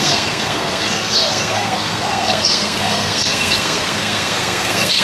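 Small birds chirping now and then, short high chirps a second or so apart, over a steady low hum.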